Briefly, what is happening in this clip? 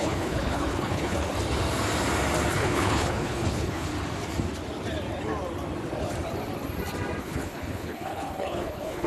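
Busy city street: a steady low rumble of traffic with passersby talking.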